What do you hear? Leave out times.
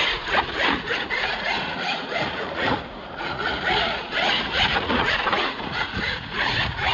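Losi Super Baja Rey 2.0 electric RC desert truck being driven on a dirt track: its brushless motor and drivetrain running with tyre and dirt noise, rising and falling as it speeds up and slows down.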